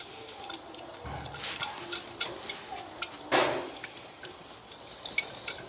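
Whisk clicking and scraping irregularly against a metal sauté pan while stirring a honey and oil sauce together over low heat.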